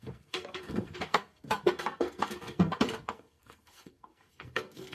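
Irregular knocks and taps from hands handling a motorcycle's metal rear fender, coming quickly over the first three seconds, then a few more near the end.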